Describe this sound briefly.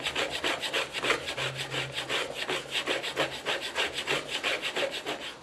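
Shop-built long-based hand router plane cutting wood, its blade scraping out a shallow recess in about six spells of rapid scraping strokes.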